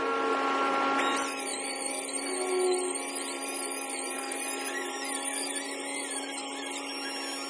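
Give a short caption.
Hand-held wet stone polisher running steadily while polishing a granite sink cutout edge, a whine whose high pitch wavers as the pad is pressed against the stone.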